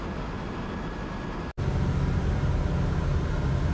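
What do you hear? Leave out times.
Steady machinery din of a ship's engine room, a continuous noise with no distinct strokes.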